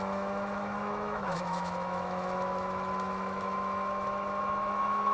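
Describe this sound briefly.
Race car engine heard from inside the stripped cabin, driven hard around a circuit.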